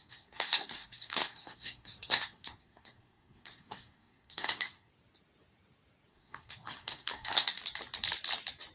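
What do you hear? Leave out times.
Fidget toys and their plastic packaging being handled.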